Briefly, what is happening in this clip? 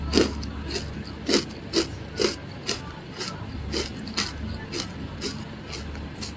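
Close-up crunching of frozen matcha ice chewed with the mouth closed.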